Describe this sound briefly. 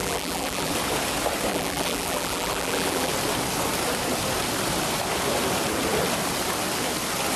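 Steady rushing of flowing water, even and unbroken.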